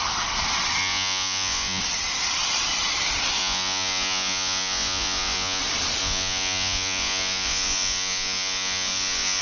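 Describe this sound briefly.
Steam locomotive hauling carriages, heard from a carriage window: a loud steady hiss of escaping steam.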